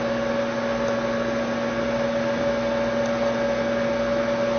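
Steady electrical hum with an even background hiss: room tone, with three faint, brief high ticks.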